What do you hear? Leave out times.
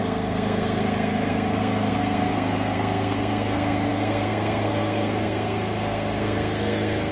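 Engine on the water cart running steadily at one even speed, a constant hum with no change in pitch.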